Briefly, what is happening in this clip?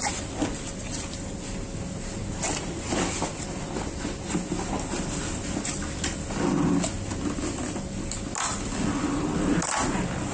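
Thick, glossy glue-based slime being squished and kneaded by hand, with soft wet clicks and crackles.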